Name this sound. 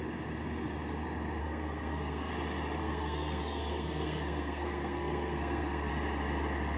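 dump truck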